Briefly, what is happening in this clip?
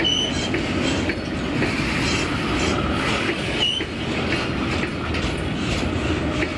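Loaded BTPN tank wagons of a freight train rolling past, with wheels clattering on the rails and short high-pitched wheel squeals coming again and again.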